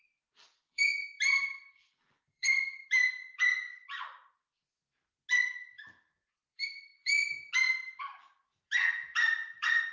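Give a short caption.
A dog giving short, high-pitched whines or yips, about eighteen of them in quick runs of two to four, with brief pauses between the runs.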